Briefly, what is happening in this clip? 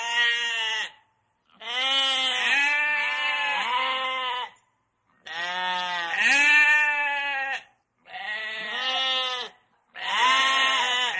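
Sheep bleating over and over, the calls coming in groups of two to four and sometimes overlapping.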